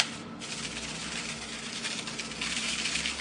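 Soft, steady rustling of a paper seasoning packet being shaken and emptied over a bowl of ground chicken, with a couple of light clicks near the start.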